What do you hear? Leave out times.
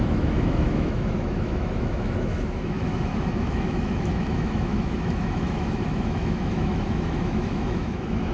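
Steady cabin noise inside an Airbus A380 in flight: the even rush of engines and airflow, with a few faint clicks.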